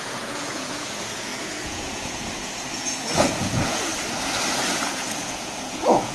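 Steady rush of a small waterfall pouring into a canyon pool. About three seconds in, a person plunges into the pool with a big splash, and the water churns for a moment after. A short falling sound comes near the end.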